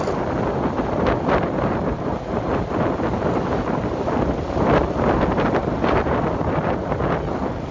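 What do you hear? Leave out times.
Wind buffeting the microphone in steady gusts over the rumble of the moving vehicle it is riding on.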